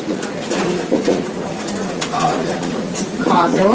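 Low, soft voices in a small room, with a few light clicks about a second in and a short sound that rises and falls in pitch near the end.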